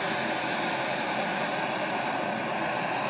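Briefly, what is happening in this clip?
Two-nozzle gas torch burning with a steady, even hiss. Its flame is heating an aluminum radiator's header plate so that low-temperature aluminum solder wire melts onto a tube joint.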